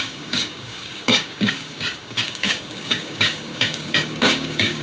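A metal ladle scraping and knocking against a metal wok as chopped onion and ginger are stir-fried in oil, about three irregular strokes a second, over a light sizzle of frying. The hardest knocks come right at the start, about a second in, and near the middle.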